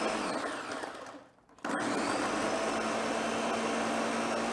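Countertop blender running on a liquid mixture of milk, eggs and biscotti cookies: it runs, winds down with a falling pitch just over a second in and stops briefly, then starts again and runs steadily.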